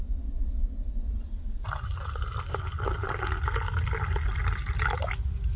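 Coffee poured into an enamel mug: a liquid stream filling the mug, starting about one and a half seconds in and stopping about a second before the end.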